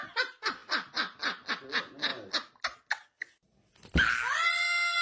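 A woman laughing hard in quick, regular bursts of about five a second. After a short pause there is a sudden knock, then one long, steady, high call.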